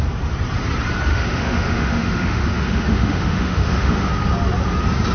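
Ford pickup truck's engine pulling a boat trailer up the ramp and out of the water, a steady low rumble that gets slightly louder toward the end.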